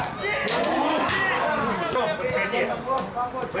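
Shouting voices of players and coaches on a football pitch, with a few sharp knocks in between, the first ones about a second in.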